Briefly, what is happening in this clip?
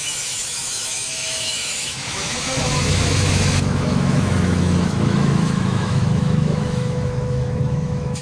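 A power tool cutting at a workbench: a harsh, rasping hiss that stops and restarts a few times.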